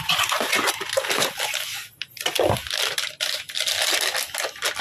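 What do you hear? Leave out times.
Cardboard boxes and plastic packaging rustling, crinkling and knocking as guitar effects pedals and a power supply are unpacked by hand.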